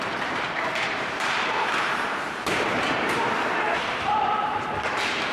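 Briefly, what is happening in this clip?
Ice hockey in play: repeated sharp knocks of sticks and puck, including puck and bodies against the boards, over a steady rink noise with distant voices.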